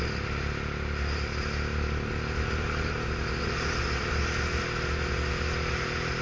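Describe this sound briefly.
Motorcycle engine running at cruising speed with wind noise across the microphone.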